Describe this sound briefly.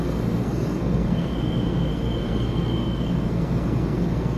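Steady hum and rumble of a Taiwan Railway EMU3000 electric multiple unit standing at an underground platform.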